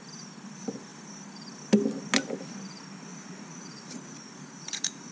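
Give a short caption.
A trailer brake drum and hub are slid back onto the axle spindle with a few sharp metal clunks.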